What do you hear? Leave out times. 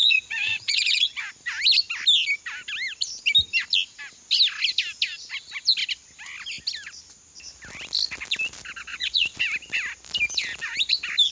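A dense chorus of small songbirds chirping and twittering, many calls overlapping.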